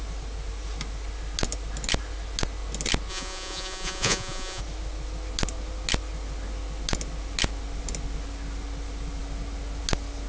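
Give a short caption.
Computer mouse clicking.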